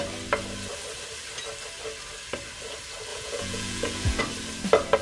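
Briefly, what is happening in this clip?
Wooden spoon stirring garlic paste frying in oil in a large stainless-steel pot.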